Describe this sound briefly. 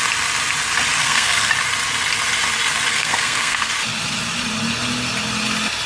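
Bone-in beef short ribs (LA galbi) sizzling loudly as they fry in a pan, with sharp clicks of tongs turning them.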